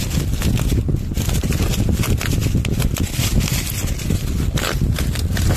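Plastic packaging and tape being peeled and torn off a parcel by hand: scattered crackles and clicks, with a louder crackle about four and a half seconds in, over a constant low rumble.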